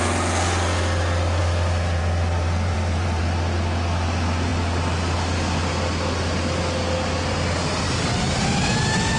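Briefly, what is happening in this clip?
Airbus A321neo's CFM LEAP-1A turbofan engines, first running at low thrust with a steady low hum.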